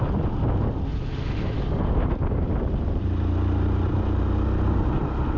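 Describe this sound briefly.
A motor vehicle's engine running steadily, with wind rushing over the microphone.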